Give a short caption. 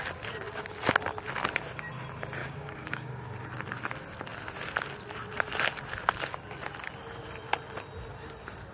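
A packaging bag crinkling and crackling as it is bitten and torn open with the teeth: a string of sharp, irregular clicks and crackles.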